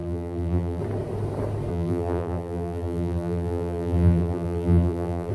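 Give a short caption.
Mercury 80 EFI outboard motor running steadily at cruising speed of about 60 km/h, a constant drone mixed with water rushing past the hull.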